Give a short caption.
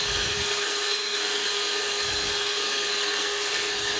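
Cordless drill running steadily at speed, its small diamond-coated ceramic core bit grinding dry into marble tile.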